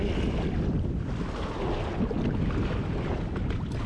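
Steady rush of moving river water around a kayak, with heavy wind noise on the microphone.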